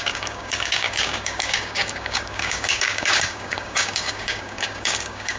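Irregular sharp clicks and light knocks of a laptop battery pack's plastic casing being pried apart and its cylindrical 3.7 V lithium-ion cells pulled out by hand, over a faint low steady hum.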